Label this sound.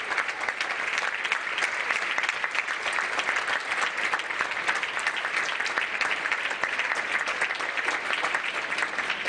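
audience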